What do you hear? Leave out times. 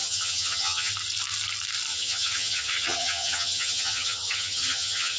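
Hot oil sizzling and crackling in an unglazed clay pot as sliced okra and onions fry in it.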